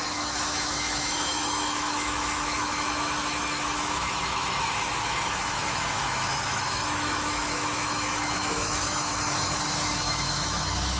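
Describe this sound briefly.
Small hand-held hair dryer running steadily as it blows on wet hair, its airflow a loud, even rush with a steady low hum beneath it.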